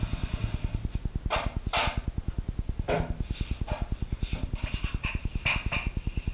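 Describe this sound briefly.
Sharp clicks and knocks from handling drywall tools and metal corner bead.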